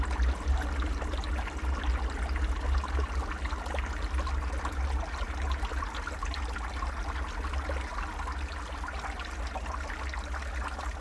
Rosemary's Playground, Woodward Ave. &, Woodbine St, Ridgewood, NY, USA - Snow melting at Rosemary's Playground
The last blizzard left Rosemary's Playground covered with a thick blanket of snow.
This recording captures the sound of the snow melting and going through the drainage system.